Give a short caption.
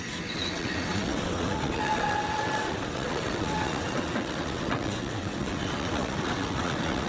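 A freight train of loaded centerbeam lumber flatcars rolling past, its wheels rumbling and clacking steadily on the rails, with brief wheel squeals now and then.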